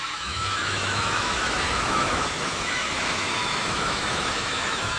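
Steady rasping of a car bumper being sanded, starting about half a second in.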